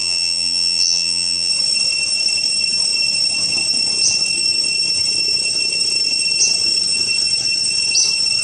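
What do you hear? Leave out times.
Forest insects keep up a steady high-pitched drone.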